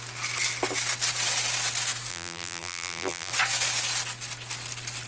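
Thin disposable plastic gloves crinkling and rustling as gloved hands pull sticky dough apart and shape it into balls, with small crackles and soft pats as the pieces are set in flour.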